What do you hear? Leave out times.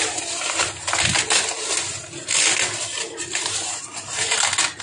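Nylon fabric of a camera bag rustling and scraping as hands handle its padded lining and dividers.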